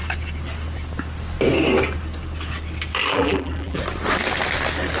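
A plastic bag of model kit parts being handled: a few soft knocks and rustles, then crinkling from about the middle on. A low steady hum sits underneath.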